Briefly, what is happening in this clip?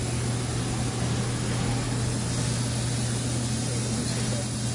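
Fadal 6030 vertical machining center running with coolant spraying inside it.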